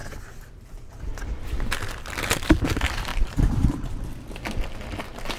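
Product packaging being handled, crinkling and rustling with irregular taps and clicks, busier from about a second in.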